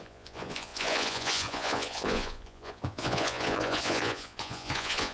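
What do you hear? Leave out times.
Hands crinkling cellophane-wrapped cosmetic boxes and handling a cardboard shipping box, in irregular bursts of crinkling and rustling with short pauses between.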